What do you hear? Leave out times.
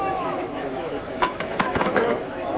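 Players' voices calling out across a softball field.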